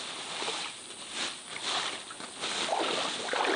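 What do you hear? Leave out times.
Irregular splashing and sloshing of water in a shallow stream, over a steady high-pitched insect buzz.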